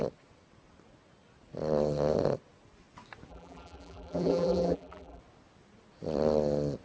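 A sleeping dog snoring in a steady rhythm, one snore about every two seconds. Each snore lasts well under a second and has a clear pitch.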